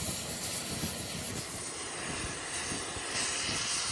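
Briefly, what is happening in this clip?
Gas welding torch flame hissing steadily as filler rod is melted into a broken cast-iron tractor engine block, with a few sharp crackles.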